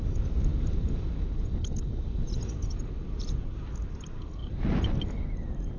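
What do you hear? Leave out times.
Wind rushing over the camera's microphone in flight under a tandem paraglider.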